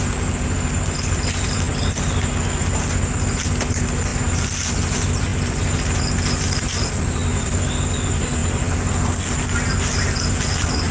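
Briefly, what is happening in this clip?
Steady high insect buzz over a low steady hum, broken by irregular sharp clicks and rustles.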